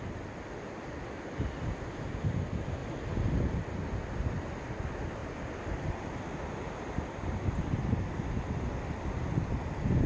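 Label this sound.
wind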